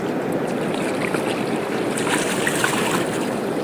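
River water lapping with a brief splashing about two seconds in, as a hooked catfish is brought thrashing to the surface beside the boat.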